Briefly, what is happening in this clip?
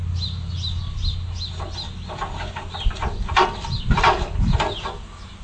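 Hand tool working on the steel frame of a tractor-mounted cultivator: scattered clinks and knocks.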